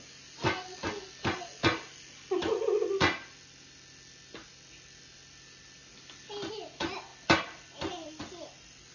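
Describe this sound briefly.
Electric rotary shaver running with a low steady hum as it is worked over a beard. Short bursts of voice and a few sharp clicks come over it.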